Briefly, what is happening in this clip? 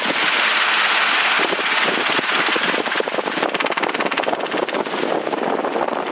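Light helicopter in flight heard from inside the cabin: steady engine and rotor noise with a rapid, regular chop from the main rotor blades.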